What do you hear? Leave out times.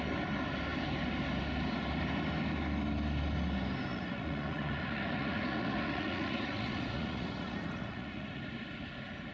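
Freight train of rail tank wagons rolling past with a steady rumble under the drone of a 060-DA (LDE 2100) diesel-electric locomotive engine.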